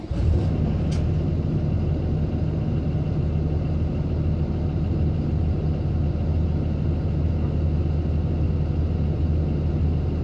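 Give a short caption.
Cummins B6.7 inline-six turbo diesel in a 2019 Thomas Saf-T-Liner C2 school bus being started: a few clicks.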